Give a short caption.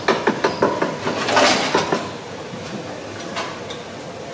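Scattered light knocks and rattles.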